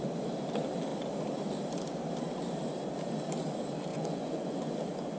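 Steady rushing background noise, with a couple of light clicks as hands handle metal parts and the plugs on the Laycock overdrive housing.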